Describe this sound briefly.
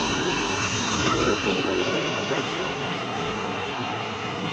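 City street traffic: scooters and cars passing through an intersection, their engines and tyres making a steady hum.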